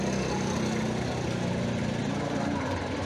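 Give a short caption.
Engine of an old open-top jeep running steadily at low speed as it drives slowly past.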